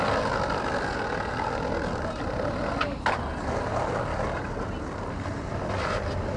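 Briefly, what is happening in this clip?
Skateboard wheels rolling on rough promenade paving.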